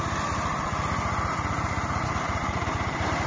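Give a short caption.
Engine of a two-wheel hand tractor converted into a brush mower, running steadily under load as it cuts through undergrowth.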